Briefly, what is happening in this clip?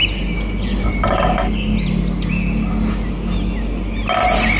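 Margarine-spread bread toasting in a nonstick pan.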